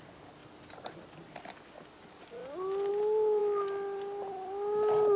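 A wolf howling: one long howl starting about halfway through, rising at first, held steady, then falling away at the end. Faint clicks come before it.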